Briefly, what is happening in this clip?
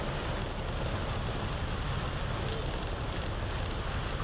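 Heavy tropical rain pouring down steadily, loud and unbroken, with a deep constant rumble underneath.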